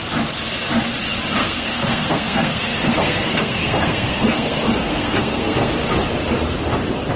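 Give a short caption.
Austerity 0-6-0ST saddle tank steam locomotive getting under way, its exhaust beats coming quicker over a loud, steady hiss of steam, the sound fading as it draws away.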